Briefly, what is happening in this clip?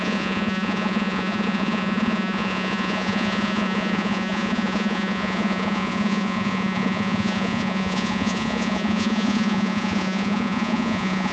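Kubota compact tractor's diesel engine running steadily while driving a rear-mounted rotary cutter through tall ditch grass.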